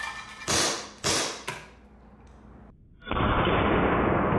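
Umarex Glock 17 Gen4 CO2 blowback BB pistol firing three quick, sharp shots in under two seconds. After a short lull, a long dull rushing noise begins a bit over three seconds in.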